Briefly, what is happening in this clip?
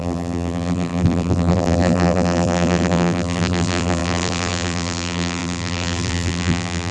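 Steady engine drone of a small propeller plane flying over, mixed with the engine of a jet ski running on the lake.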